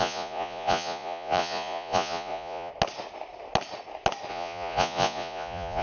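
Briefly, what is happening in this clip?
Rapid pistol fire from a compensated STI 2011 open-division pistol in .38 Super: dozens of sharp shots in quick pairs and strings separated by short breaks.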